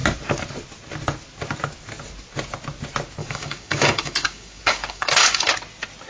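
Hard plastic clicking and tapping as a coffee machine's plastic brew group is handled and turned over on a table, with a sharper knock about five seconds in and a short scrape near the end.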